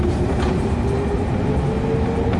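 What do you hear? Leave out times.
JR 115 series electric multiple unit heard from inside a motor car.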